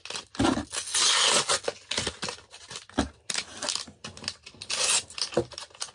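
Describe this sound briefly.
Cardboard and plastic packaging of a Pokémon card blister pack being torn and pulled open by hand.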